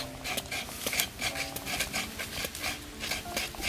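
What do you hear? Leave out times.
Scratchy rubbing and scraping from hand food preparation.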